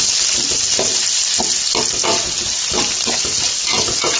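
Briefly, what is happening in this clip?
Chopped onions sizzling in groundnut oil in a metal pan, a steady high hiss, while a spoon stirring them knocks and scrapes against the pan in irregular clicks.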